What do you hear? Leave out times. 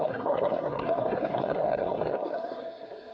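Scuba diver breathing through a regulator underwater.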